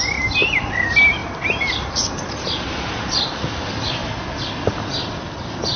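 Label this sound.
bird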